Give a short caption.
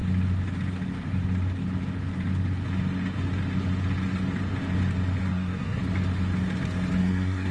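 Kubota rice combine harvester running at steady working speed, a continuous low diesel drone from its engine and threshing machinery.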